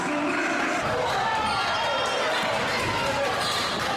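A basketball bouncing on a hardwood gym floor, with voices over it.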